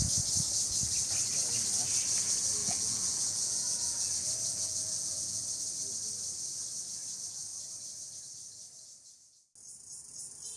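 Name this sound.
bird and insect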